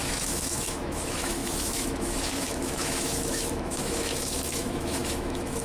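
Bare hands squeezing and tossing shredded cabbage and onion coated in gram flour in a stainless steel bowl, a soft rustling in repeated strokes.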